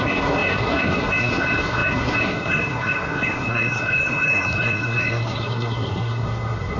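Railroad grade-crossing bell ringing with an even, rapid beat, cutting off about five and a half seconds in as the crossing signal shuts off once the train has cleared. The rumble of the departing train fades underneath.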